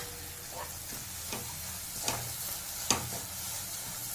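A spatula stirs and scrapes a thick mixture of grated carrot, ghee and sugar in a nonstick pan, one stroke about every three-quarters of a second, over a faint sizzle. The mixture is thickening as the sugar syrup cooks down.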